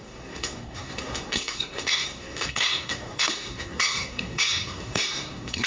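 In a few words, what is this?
hammer on anvil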